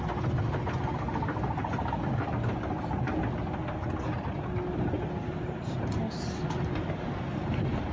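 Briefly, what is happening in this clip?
Fujitec escalator running: a steady low rumble from the moving steps and drive.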